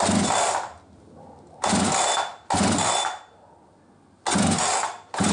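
Husqvarna 372XP two-stroke chainsaw being pull-started: the recoil starter cord is yanked five times in quick succession. This is a cold first start with the choke on and the decompression valve pressed, and the engine does not yet fire between pulls.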